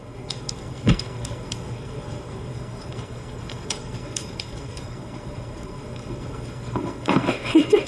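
Small dog moving about a hardwood floor, its claws giving scattered faint ticks and taps, with one sharper knock about a second in, over a low steady hum. A voice comes in near the end.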